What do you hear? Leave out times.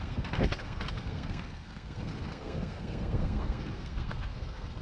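Wind rushing over a helmet camera's microphone and mountain bike tyres rolling over a leaf-covered dirt trail on a fast downhill descent, with scattered sharp rattles and knocks from the bike over bumps.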